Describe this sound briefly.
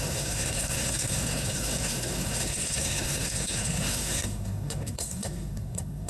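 Bare cassette deck mechanism rewinding a cassette.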